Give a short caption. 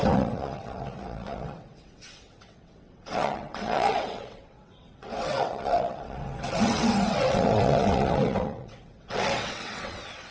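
Carpentry work on plywood door panels.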